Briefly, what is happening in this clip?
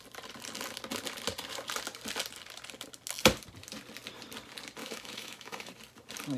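Plastic packaging crinkling and tearing as it is pulled off by hand, in irregular rustles, with a couple of sharp clicks along the way.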